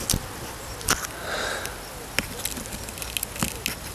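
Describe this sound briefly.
Handling noise on the crashed quadcopter's onboard camera as it is picked up and carried through the crop.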